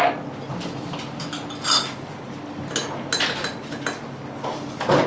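Tableware clinking and knocking: several sharp clinks of dishes and utensils, the loudest at the start and about four and a half seconds in, one ringing briefly. A faint steady hum runs underneath.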